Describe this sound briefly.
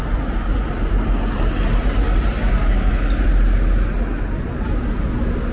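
Road traffic: cars passing with a steady low rumble.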